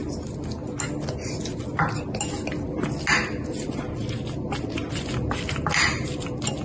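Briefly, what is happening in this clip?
Metal wire whisk mashing boiled potatoes in a glass bowl, its wires clinking against the glass in irregular sharp clinks.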